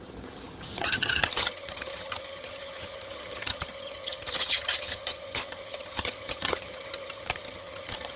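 Small metal clicks and scrapes of bolts, nuts and washers being handled and fitted as a sewing-table foot pedal is fastened to the table frame's steel crossbar: irregular clicks, busiest about halfway through.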